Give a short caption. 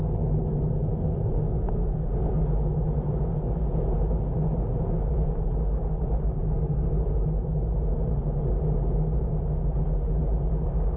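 Wind rushing over the microphone of a bike-mounted camera on a fast road-bicycle descent: a loud, steady low rumble with road noise.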